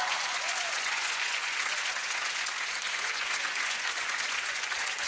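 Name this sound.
audience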